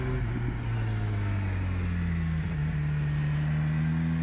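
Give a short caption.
BMW S1000R's inline-four engine heard from the rider's own bike, repeatedly rising in pitch as it accelerates out of bends and falling away as the throttle is closed for the next.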